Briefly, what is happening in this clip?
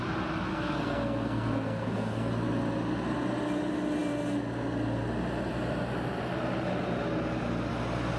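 Bobcat S185 skid-steer loader's diesel engine running under load, its note shifting pitch a few times.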